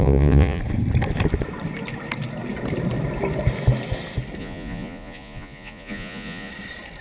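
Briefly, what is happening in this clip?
Scuba regulator exhaust bubbles heard underwater.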